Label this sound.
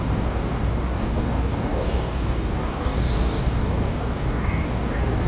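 bird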